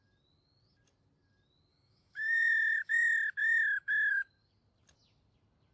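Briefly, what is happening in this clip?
Black-throated laughingthrush calling.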